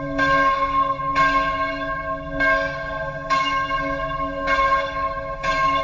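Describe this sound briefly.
A swinging bronze church bell, the sixth bell of a six-bell peal, rung alone.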